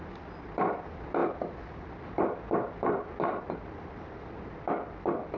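Butcher's cleaver chopping mutton into chunks on a wooden chopping block: about ten sharp chops in quick groups, starting about half a second in.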